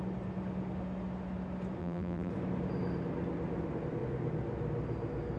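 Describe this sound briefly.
Lorry's diesel engine running steadily under road noise, heard from inside the cab while driving at town speed.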